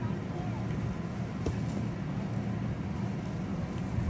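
Steady low drone of an electric air blower keeping an inflatable bounce house up, with one light knock about one and a half seconds in.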